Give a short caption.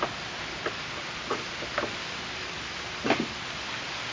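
Scattered light clicks and taps of small parts and tools being handled at a lathe.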